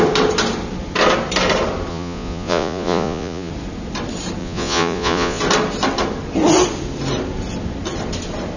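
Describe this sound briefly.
Steel chipping hammer tapping and scraping slag off a cooled arc-weld bead on a steel plate, many quick strikes.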